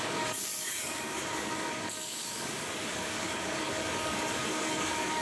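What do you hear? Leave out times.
Freight train of covered hopper cars rolling past, wheels running loudly on the rails with a steady squeal of several high tones over the rolling noise.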